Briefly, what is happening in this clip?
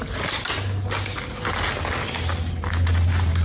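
Crinkling of a gold foil paper crown and rustling handling noise.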